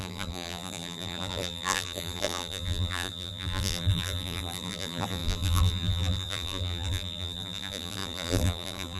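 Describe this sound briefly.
Collared peccaries feeding close to the microphone: irregular low snuffling from their snouts and scattered clicks of chewing, with a faint steady high tone behind.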